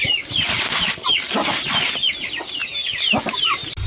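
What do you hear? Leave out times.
Chickens clucking, with chicks cheeping in rapid, high, falling peeps, mixed with sharp clicks and knocks.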